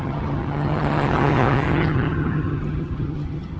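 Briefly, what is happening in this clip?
Road traffic: a car passing close by.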